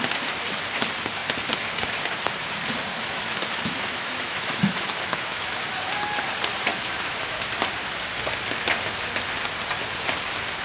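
Steady rain falling, heard as an even hiss with many small drop ticks.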